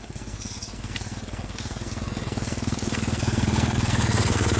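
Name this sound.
motorcycle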